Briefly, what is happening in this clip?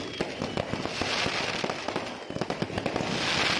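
Aerial fireworks display going off without a break: a dense run of rapid bangs and crackling shell bursts.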